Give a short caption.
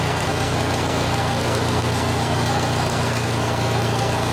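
Farmall 140 tractor's four-cylinder C-123 gasoline engine running through a straight exhaust pipe, its governor reworked to run stronger.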